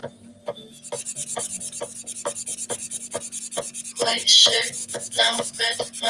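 Black marker scratching across paper in quick repeated strokes, about four or five a second, heavier after about four seconds.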